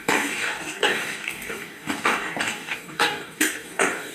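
Metal spoon scraping and knocking against a metal kadhai as raisins are tipped in and stirred in hot ghee, a series of sharp, irregular clanks.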